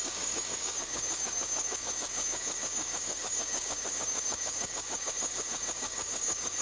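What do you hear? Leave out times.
UH-1 Huey helicopter's turbine engine running steadily: a constant rushing noise with a steady high whine.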